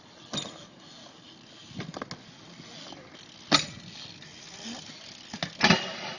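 BMX bike being ridden and landed on a concrete skatepark: sharp impacts of the bike coming down, the two loudest about three and a half seconds in and near the end, with smaller knocks and mechanical rattle of the bike between.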